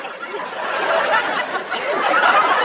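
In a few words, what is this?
audience laughter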